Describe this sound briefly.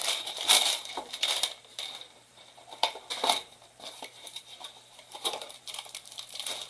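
Plastic wrapping around a stack of baseball cards crinkling and tearing as a hanger box is opened and unwrapped by hand, with scattered crackles and taps of cardboard and cards being handled.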